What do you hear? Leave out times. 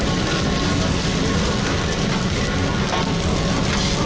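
Sheets of cold noodles sizzling on a hot flat-top griddle, with metal spatulas scraping and tapping on the steel now and then.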